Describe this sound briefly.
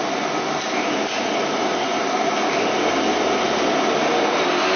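Vacuum cleaner running steadily as continuous white noise, a dense rushing hiss with a steady hum.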